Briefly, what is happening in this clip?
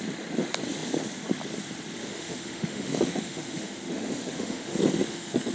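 Cessna 152's four-cylinder piston engine and propeller running at taxi power.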